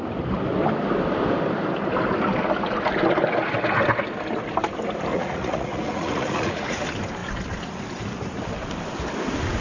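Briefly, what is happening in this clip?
Rough surf breaking against shore rocks and washing over them in a continuous rushing wash that swells and eases.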